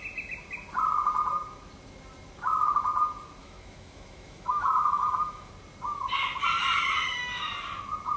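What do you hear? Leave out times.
Zebra dove (perkutut) cooing.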